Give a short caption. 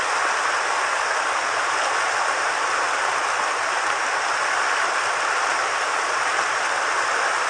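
Steady rushing of river rapids over boulders: an even hiss of fast water that holds at one level.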